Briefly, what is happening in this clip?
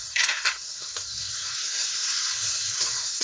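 Onion-tomato masala with turmeric sizzling in hot mustard oil in a large metal kadai while a metal spatula stirs and scrapes it, with sharp clinks of the spatula against the pan.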